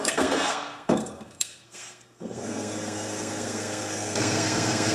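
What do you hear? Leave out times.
Restored vintage gas pump running, its counter wheels driven by an electric gear-reduction drill.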